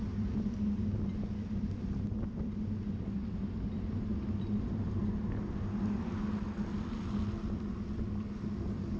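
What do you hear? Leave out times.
Wind buffeting the microphone of a camera on a moving bicycle, mixed with traffic and tyre hiss on a rain-soaked road.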